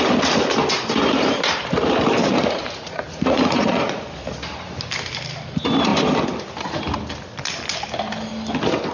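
Labrador retriever puppies gnawing on chew bones: irregular clicking, crunching and scraping, with louder clusters every second or two.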